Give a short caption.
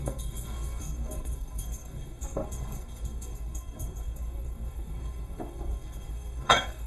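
Hands working sticky pizza dough in a glass mixing bowl, with faint small knocks against the glass over a steady low hum.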